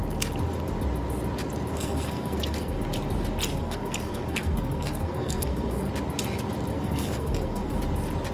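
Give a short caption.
A person eating Wingstop takeout by hand close to the microphone: biting and chewing with wet mouth sounds, and many short sharp clicks scattered throughout.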